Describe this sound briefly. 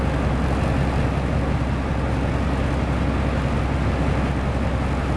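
Railway rotary snowplow running loudly and steadily as it blows its way through hard-packed snow, a heavy drone with low hums.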